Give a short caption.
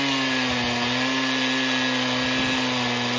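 Stihl MS 880 two-stroke chainsaw on a Logosol F2 chainsaw mill running at high revs under load while ripping a spalted yew log lengthwise.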